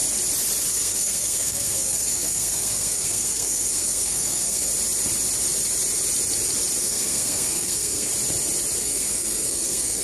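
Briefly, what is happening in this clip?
Jumbo-roll toilet paper production line running.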